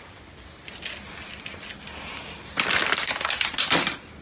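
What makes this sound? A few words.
pouring cheese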